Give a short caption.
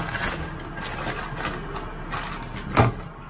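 Cornflour-thickened chilli sauce bubbling in a wok, with irregular crackles and pops as the bubbles burst.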